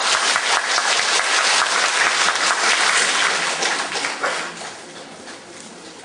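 Audience applauding, a dense patter of many hands clapping that fades away about four to five seconds in.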